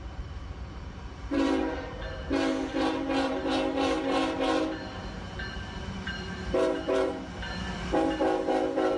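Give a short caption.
Norfolk Southern diesel locomotive's multi-chime air horn blown in rapid stuttering blasts.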